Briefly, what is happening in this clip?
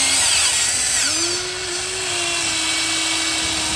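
Electric motors and gear drives of a Huina 1593 radio-controlled excavator whirring in short, stop-start spurts as the boom, arm and turntable move. A low hum cuts in and out repeatedly, with higher whines that rise and fall in pitch.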